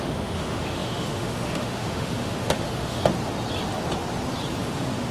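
Two sharp clicks about half a second apart near the middle, as plastic push-pin clips are pressed back into the trunk lid, over steady outdoor background noise with faint bird chirps.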